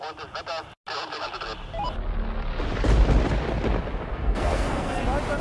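A voice speaks briefly, then after a short break strong wind buffets the microphone from about one and a half seconds in: a loud, deep, rough rumble.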